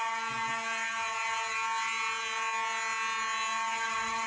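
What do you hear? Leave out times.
A set of fire alarm horns, including Simplex 2901-series horns, sounding together on continuous signal during a fire alarm system test. It is a steady, buzzing blare made of many tones at once, with no pauses.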